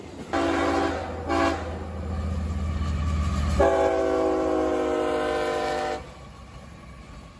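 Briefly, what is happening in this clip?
Diesel freight locomotives rumbling past and sounding their air horns.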